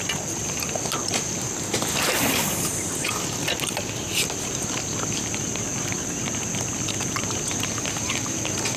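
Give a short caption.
Fishing rod and reel handled while a lure is retrieved: faint scattered clicks and small knocks.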